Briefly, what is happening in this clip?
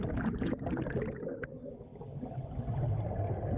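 Scuba regulator breathing heard underwater.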